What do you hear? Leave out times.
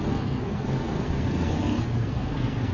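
Street traffic close by.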